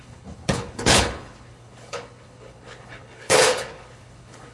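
Sheet-metal breaker panel cover knocking and clattering as it is taken off the panel: two quick knocks about a second in, a light click, then a louder clatter past the three-second mark.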